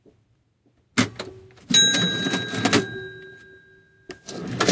caja registradora
open and close a cash register
cash, money, register